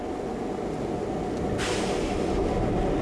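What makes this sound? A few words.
freight train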